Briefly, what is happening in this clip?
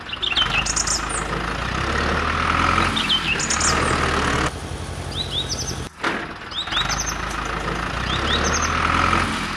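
Tractor engine running steadily, with birds chirping over it.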